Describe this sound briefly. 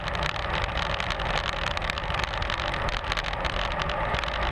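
Steady wind and road noise on a bike-mounted camera riding in a cycling pack: air rushing over the microphone, with a constant fine crackle of tyre and road vibration through the mount.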